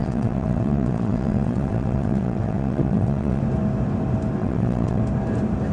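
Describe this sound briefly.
Cabin of an N700-series Shinkansen train running at low speed: a steady rumble of the wheels and running gear, with a faint steady hum above it.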